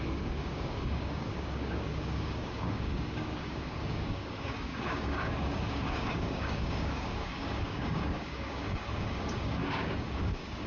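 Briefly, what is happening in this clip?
Excavator working in a steady low diesel rumble.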